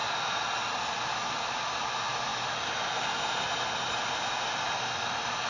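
Electric heat gun running steadily, a loud, even rush of blown hot air, as it shrinks heat-shrink tubing over a wire splice.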